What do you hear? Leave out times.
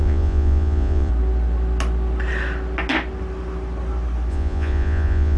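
A steady low hum throughout.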